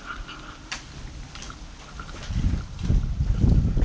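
Handling and wind noise on a hand-held camera's microphone as it is carried outdoors: a few faint ticks, then irregular low rumbling bumps that get louder about halfway through.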